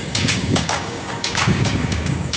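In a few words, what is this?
clicking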